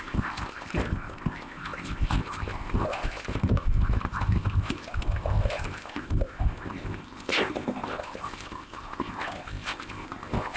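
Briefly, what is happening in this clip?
Kayak paddling on calm water: the paddle blades dip and splash in turn.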